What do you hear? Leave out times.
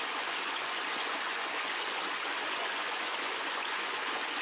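Shallow river water rushing and splashing over rocks and small cascades, a steady, unchanging rush.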